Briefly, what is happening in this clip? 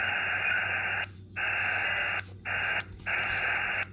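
Xiegu X6100 HF transceiver's speaker playing receiver hiss in LSB with no antenna connected. A steady whistle from an internal spur (a birdie).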